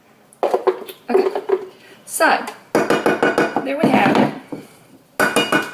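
A spoon scraping and knocking against a container as frozen-banana ice cream is scooped out, in several short bursts of rapid clatter with brief pauses between them.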